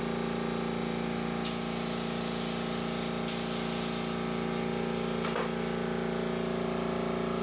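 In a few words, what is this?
spray gun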